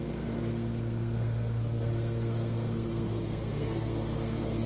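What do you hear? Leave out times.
Toro Grandstand HDX stand-on mower's engine running steadily under load while mowing grass, a loud low hum that dips briefly a few times.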